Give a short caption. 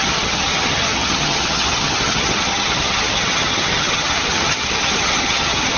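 Steady hissing cabin noise inside a McDonnell Douglas MD-80 taxiing, its two rear-mounted Pratt & Whitney JT8D turbofans running at idle thrust, with a faint low hum beneath.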